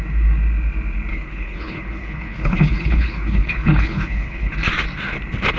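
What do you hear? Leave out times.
Off-road vehicle driving slowly along a rough dirt trail, with a steady low engine and road drone.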